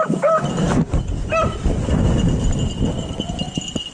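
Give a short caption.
Beagles baying on a rabbit's trail.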